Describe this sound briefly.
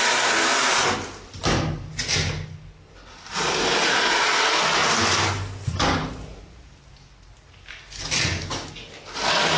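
Steel plastering trowel, a notched trowel, scraping across wet tile adhesive bedded over reinforcing mesh on a wall, combing it into ridges.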